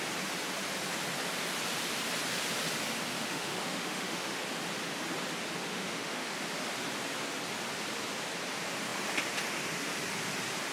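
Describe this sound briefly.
Whitewater of a waterfall rushing over rocks close by, a steady, full-bodied roar.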